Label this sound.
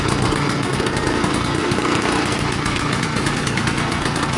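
scooter engine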